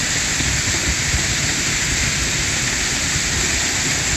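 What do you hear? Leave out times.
Waterfall pouring down a rock face and splashing into a pool: a steady, unbroken rush of falling water.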